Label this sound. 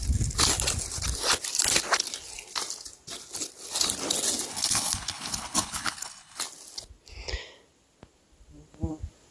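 camera handling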